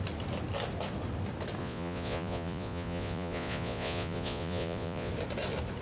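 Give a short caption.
Very young puppies scrabbling and shuffling on a fleece blanket: an irregular run of soft rustles, scuffs and little clicks from paws and bodies moving over the bedding.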